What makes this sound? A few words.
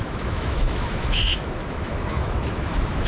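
bird call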